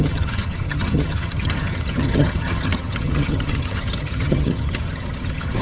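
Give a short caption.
Riding noise from a bicycle on a paved lane: a steady low rumble of wind on the microphone and tyres on the road surface.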